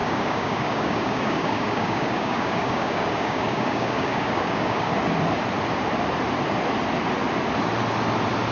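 Waterfall plunging into its pool: a loud, steady rush of falling and crashing water.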